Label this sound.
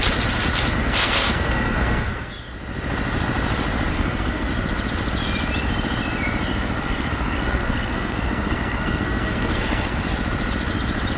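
small motor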